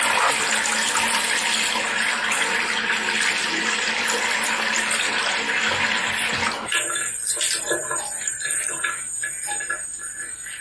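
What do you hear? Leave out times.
Running water.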